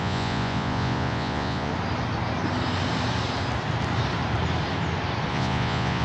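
Distant truck engine running as a steady low rumble, with a faint hum that fades about two and a half seconds in.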